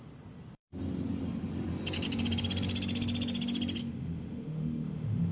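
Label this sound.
woodpecker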